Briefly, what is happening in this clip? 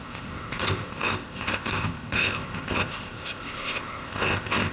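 Small carbide burr in a rotary tool cutting into a briar pipe bowl, texturing the wood.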